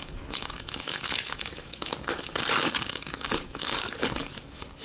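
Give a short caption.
Foil wrapper of a Phoenix football trading-card pack being torn open and crinkled by hand: a few light taps.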